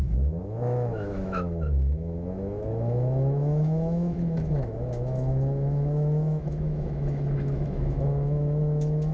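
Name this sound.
car engine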